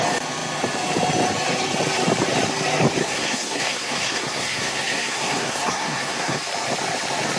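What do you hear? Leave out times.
Wood lathe running while a hand-held turning tool cuts a spinning wooden cup, a rough scraping of steel on wood over the machine's steady hum.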